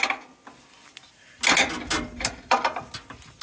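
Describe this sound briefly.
Metal wrench clicking and scraping on the bolts of a sawmill's engine mounting plate in several short bursts, as the engine is shifted to tension and align the drive belt.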